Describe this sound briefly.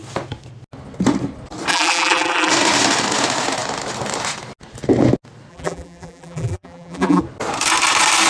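Dry food such as cereal and a brown powder poured into clear plastic and glass canisters, heard as three long rushing pours. Between the pours come scattered clicks and knocks of containers and lids being handled.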